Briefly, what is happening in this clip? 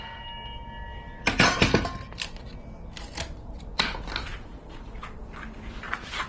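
Power saw cutting through a wooden desk leg.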